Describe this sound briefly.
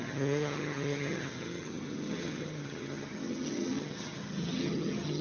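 Nissan Sunny rally car's engine accelerating hard through the gears, its pitch climbing and dropping back at each shift. It grows louder as the car approaches and passes.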